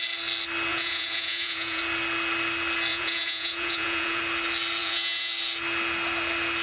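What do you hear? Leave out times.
Dremel rotary tool running steadily with a small bit grinding into a plastic model panel, a constant motor hum with a high whine over it, dipping briefly a few times as the bit is eased off the plastic. The bit is carving out a rectangular window opening, softening the plastic as it cuts.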